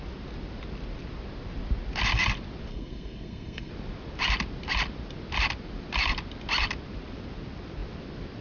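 Airsoft gun shots: a quick burst of a few rapid shots, then five single shots about two-thirds of a second apart.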